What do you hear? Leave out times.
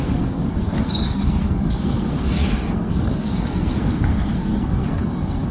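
Small birds chirping in short high calls now and then over a steady low rumble.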